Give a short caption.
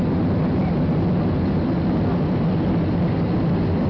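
Airbus A320 cabin noise in the climb after takeoff: a loud, steady drone of the jet engines and rushing air.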